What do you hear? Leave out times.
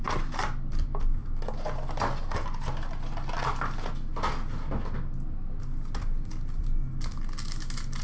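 A sealed Upper Deck SP Authentic hockey hobby box and its card packs being handled and opened: wrappers crinkling and tearing in several short bursts, with light cardboard taps and clicks between.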